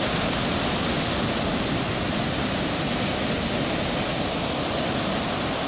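Surf breaking on the reef: a steady rushing noise that eases slightly toward the end.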